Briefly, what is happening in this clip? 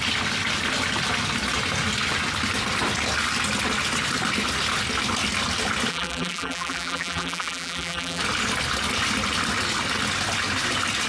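Water pouring and splashing steadily into a pond, an unbroken even rush.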